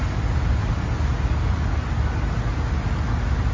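Steady low rumble and rushing noise from the open deck of a Nankai Ferry ship under way, the ship's running mixed with wind buffeting the microphone.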